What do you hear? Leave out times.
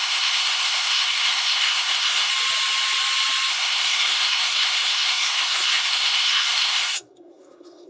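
Parkside Performance PSBSAP 20-Li A1 brushless cordless drill running in first gear at low speed, a thin twist bit that is not very sharp cutting into 5 mm thick steel.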